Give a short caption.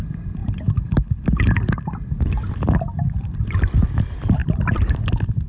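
Churning sea water heard underwater: a dense, muffled low rumble with gurgling and scattered knocks and splashes.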